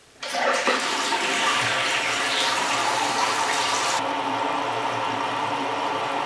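Mansfield toilet tank refilling through its fill valve once the water is turned back on at the angle stop: a steady hiss of rushing water that starts suddenly about half a second in. The highest part of the hiss eases off about halfway through.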